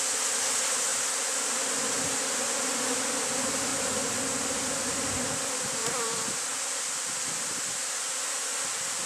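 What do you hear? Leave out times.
Thousands of honey bees flying around an opened colony, a dense continuous buzzing.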